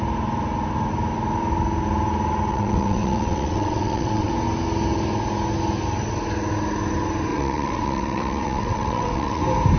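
Motor vehicle engines running, a steady rumble with a brief louder surge about nine and a half seconds in.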